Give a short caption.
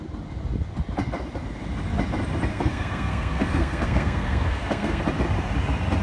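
Electric commuter train passing close by: wheels clacking over the rail joints over a rumble, with a high whine.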